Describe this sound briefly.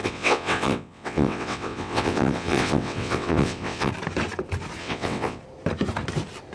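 A cardboard shipping box being cut open with a knife and its flaps pulled back: scraping and rubbing of blade and cardboard, with irregular knocks and thumps.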